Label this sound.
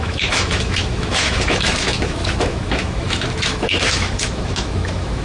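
chewing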